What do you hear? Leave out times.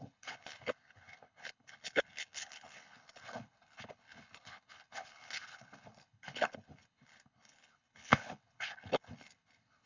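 Sheets of printed background paper rustling and sliding against each other as they are handled and flipped through, in irregular bursts with short pauses.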